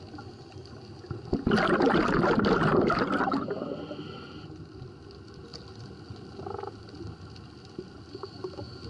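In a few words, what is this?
air bubbles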